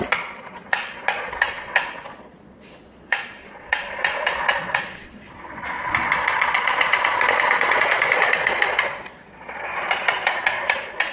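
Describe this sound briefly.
Plastic toy truck pushed across a tiled floor.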